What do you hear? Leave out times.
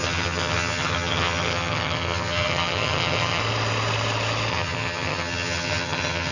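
Turbocharged International Harvester farm tractor's diesel engine running hard under load while pulling a weight-transfer sled.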